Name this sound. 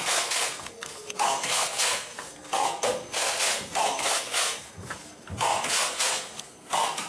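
toy blaster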